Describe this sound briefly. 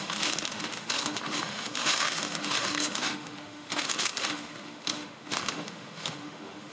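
Plastic courier mailer bag crinkling and rustling in irregular bursts as it is handled and opened.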